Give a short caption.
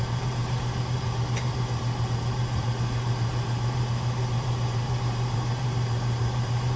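A steady low droning hum with a slight even pulse.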